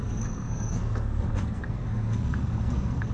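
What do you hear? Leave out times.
Scania R500 V8 diesel with open, straight exhaust pipes running under way, heard from inside the cab.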